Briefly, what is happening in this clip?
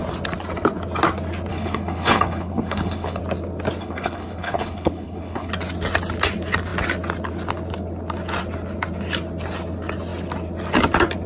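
Plastic blister packaging and its cardboard backing being crinkled, bent and torn open by hand.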